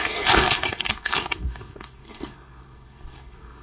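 A foil trading-card pack wrapper being torn open and crinkled by hand: a quick run of sharp crackles that thins out after about a second and a half.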